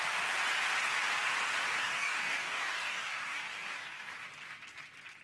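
Studio audience applauding, loudest at the start and slowly dying away toward the end.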